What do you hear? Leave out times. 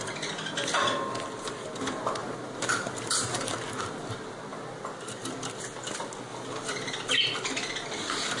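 Small caged bird fluttering and hopping inside a wire travel carrier: scattered light clicks, knocks and rattles of the wire cage and fittings.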